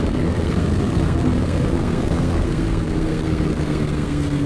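Motorcycle engine running steadily, its pitch easing down slightly in the second half.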